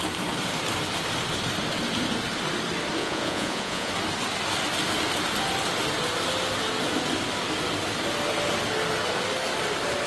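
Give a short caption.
Model train running on the layout's three-rail metal track: a steady rolling, rattling mechanical noise.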